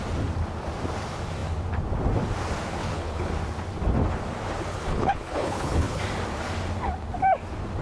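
Wind buffeting the microphone and seawater rushing and splashing as a boat's bow pushes slowly into head-on waves. A louder splash of spray comes about five seconds in.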